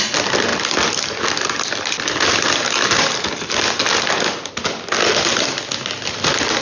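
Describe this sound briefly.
Large foil-lined Lay's potato chip bag crinkling loudly as hands squeeze, turn and pull at it, in repeated bursts with brief pauses between them.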